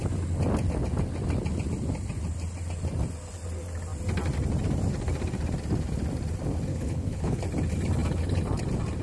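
Excavator's diesel engine running with a steady low drone as it loads rock into a dump truck, with scattered knocks throughout; the engine eases briefly about three seconds in.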